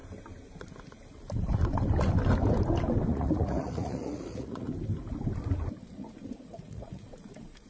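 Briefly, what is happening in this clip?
Underwater recording with scuba exhaust bubbles.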